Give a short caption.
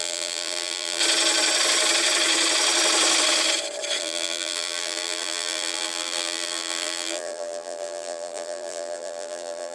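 Wood lathe motor spinning up with a steady hum.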